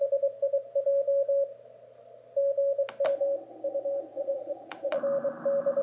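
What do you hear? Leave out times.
Morse code (CW) received on the mcHF QRP SDR transceiver: a tone of about 600 Hz keyed on and off in dots and dashes over a swishing background noise, which the operator puts down to local interference.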